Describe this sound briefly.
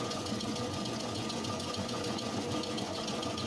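Commercial planetary mixer running steadily, its whisk beating sponge cake batter in a stainless-steel bowl: an even motor hum with a steady whine.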